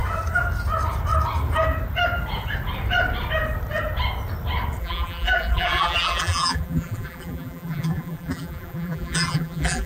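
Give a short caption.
Domestic fowl calling in the background.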